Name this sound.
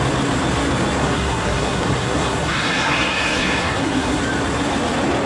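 mining shovel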